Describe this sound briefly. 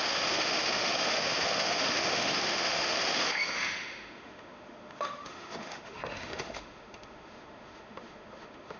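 Pump powering a hydraulic ram puller that is drawing a shaft out of a Caterpillar 1693 engine block. The pump runs in a few short bursts.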